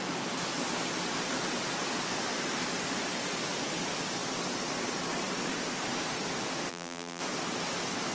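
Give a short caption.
Waterfall stream rushing over boulders: a steady, even rush of whitewater that does not change.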